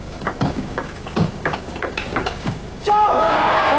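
Table tennis rally: the celluloid ball clicking off the bats and the table in quick succession, a few clicks a second. About three seconds in the rally ends with the point won, and a crowd in a large hall breaks into loud cheering.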